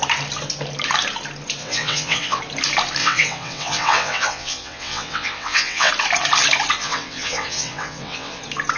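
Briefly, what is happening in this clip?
A hand swishing and stirring cut raw potato sticks in a metal bowl of water to wash them: irregular sloshing and splashing with small bubbling plinks.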